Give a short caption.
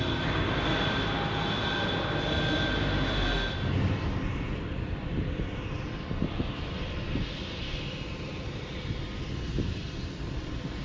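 UH-60 Black Hawk helicopter turbine engines running: a steady whine with several held tones over a low rumble.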